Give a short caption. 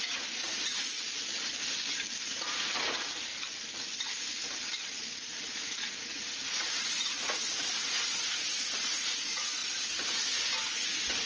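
Mixed vegetables sizzling in a hot wok as they are stir-fried, with a steady hiss and many scattered clicks and scrapes of the utensil tossing them against the wok.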